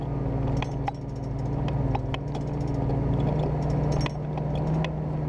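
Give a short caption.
1948 Willys CJ2A's four-cylinder flathead engine running at low speed while the jeep crawls over rock, heard from on board.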